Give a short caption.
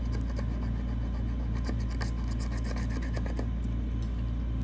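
Scratch-off lottery ticket being scraped with a small metal tool.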